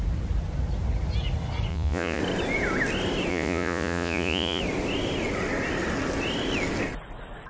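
A songbird singing a run of about half a dozen short, clear whistled notes that rise and fall, over steady outdoor hiss. The background changes abruptly about one and a half seconds in, when the notes begin, and again near the end, when they stop and it becomes quieter.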